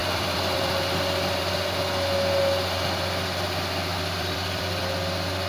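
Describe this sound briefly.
Komatsu motor grader's diesel engine running steadily with a wavering whine over it, growing slowly quieter as the grader moves off along the road.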